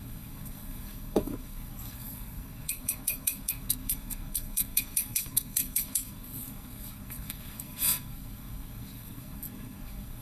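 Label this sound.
awl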